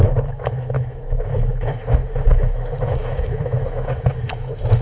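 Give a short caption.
Muffled rush of breaking whitewater and water streaming past a stand-up paddleboard riding a wave, picked up by a camera mounted low on the board, with frequent knocks and splashes of spray hitting it.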